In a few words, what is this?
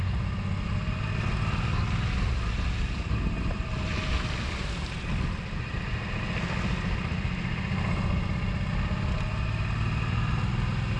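motorcycle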